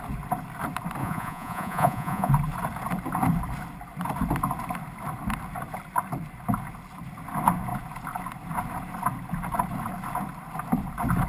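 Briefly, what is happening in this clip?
Water rushing and splashing along the hull of a six-person outrigger canoe under paddle, with uneven splashes as the paddles dig in and pull through.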